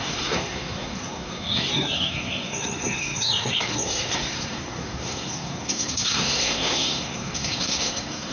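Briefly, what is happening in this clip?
Scattered knocks and clinks of metal cooking utensils at a wood-fired hearth.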